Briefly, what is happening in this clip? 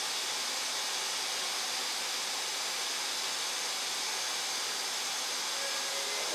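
Steady loud rushing noise of the station's air blower, which the uploader finds very noisy.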